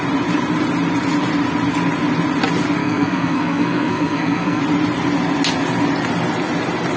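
Steady appliance motor hum, with a wooden spatula stirring chicken curry in a stone-coated wok; one sharp click about five and a half seconds in.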